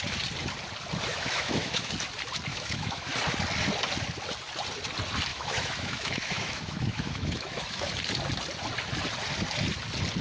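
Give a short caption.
Wind buffeting the microphone, low and gusty, over the steady wash of open sea around a small outrigger boat. No engine is heard running.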